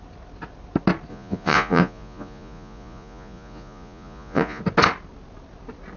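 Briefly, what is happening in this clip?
Wooden slats knocking and clacking against each other and the tabletop as they are set down and stacked into a square frame.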